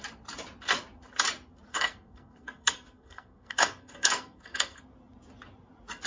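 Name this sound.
clicks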